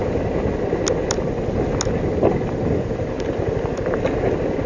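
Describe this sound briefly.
Yamaha MT-15's single-cylinder engine running as the bike rides over a rough, rocky dirt track, with the rumble of tyres on gravel and scattered sharp clicks and knocks from stones.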